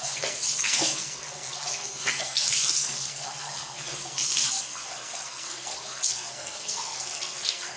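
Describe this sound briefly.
Water splashing and pouring as a person washes for wudu, Islamic ablution, at a tiled bathroom water basin.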